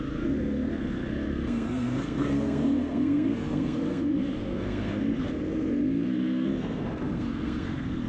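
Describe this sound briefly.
KTM 350 EXC-F's single-cylinder four-stroke engine pulling on an off-road ride, revving up and dropping back again and again as the throttle opens and closes, with scattered short knocks from the bike over rough ground.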